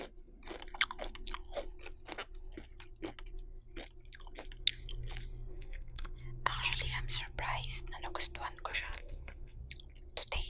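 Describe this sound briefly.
Close-miked chewing of crunchy chocolate flake cereal.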